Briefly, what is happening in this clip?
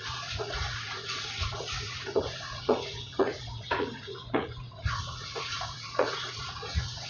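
Wooden spoon stirring a thick tomato and meat sauce in a skillet: wet scraping strokes and knocks against the pan over a steady sizzle from the hot sauce.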